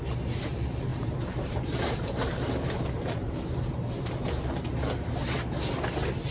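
A steady low hum, with faint scattered clicks and scrapes of a puppy gnawing a marrowbone.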